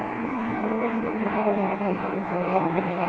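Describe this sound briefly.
Jet aircraft flying over.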